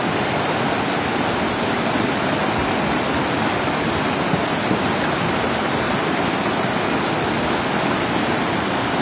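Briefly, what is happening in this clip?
Steady rushing of a swollen, muddy river in flood, its fast torrent running loud and unbroken.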